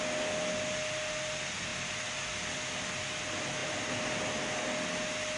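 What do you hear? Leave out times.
Pet grooming blower dryer running, a steady rush of air through its hose with a constant motor whine, growing louder and softer as the nozzle moves.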